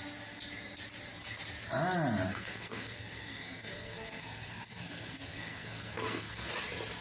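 Scattered light clicks and taps of kitchen containers and lids being picked up and handled on a counter while searching for a spice, with a brief vocal sound about two seconds in.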